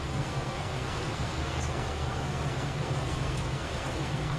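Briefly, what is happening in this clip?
Twin outboard motors running steadily under way, a low even hum with the rush of wind and water over the boat.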